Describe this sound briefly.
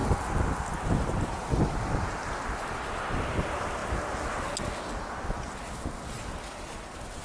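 Wind gusting over the microphone, an uneven low rumble.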